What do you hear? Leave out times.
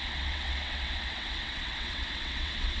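Steady rush of airflow and low rumble in the cockpit of an MDM-1 Fox glider flying on aerotow, holding an even level throughout.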